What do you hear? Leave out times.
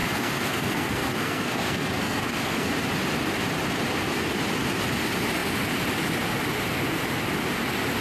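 A muddy river in flood after an hour of rain, its swollen, turbulent water rushing under a bridge.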